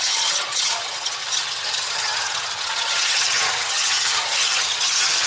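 Demolition derby trucks' engines running hard with a loud, rough roar that swells in surges about two and a half seconds in and again near the end.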